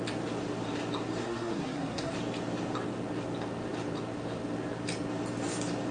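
Someone eating salad with a fork: scattered small clicks and crunches from the fork and from chewing. A steady low hum runs underneath.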